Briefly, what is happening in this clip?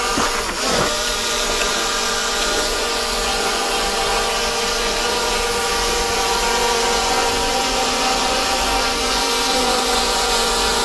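Camera drone hovering close by.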